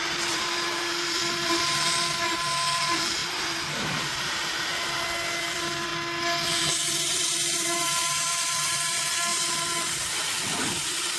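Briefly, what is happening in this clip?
A CNC router spindle milling 6061 aluminium plate with an end mill, giving a steady pitched cutting tone over the hiss of an air-blast or mist-coolant nozzle.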